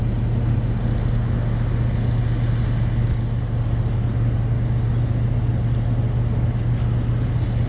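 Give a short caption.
Steady low vehicle engine drone, heard from inside a pickup's cab, with a constant hum and a wash of road and engine noise.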